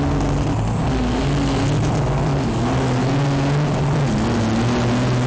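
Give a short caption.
Two heavily loaded semi trucks' big diesel engines accelerating flat out in a drag race, very loud.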